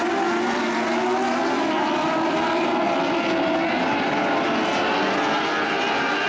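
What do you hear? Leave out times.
A field of motorcycle-engined dwarf race cars circling a dirt oval, several engines running together at steady revs, their overlapping pitches drifting slowly up and down.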